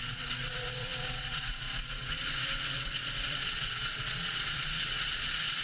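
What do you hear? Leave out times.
A car cruising at highway speed, with a steady rush of road and wind noise.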